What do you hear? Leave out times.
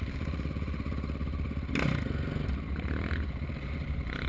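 KTM single-cylinder off-road motorcycle idling, with a few sharp knocks.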